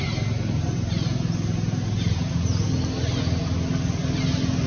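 Steady low hum of an engine running throughout, with a few faint high, falling chirps over it.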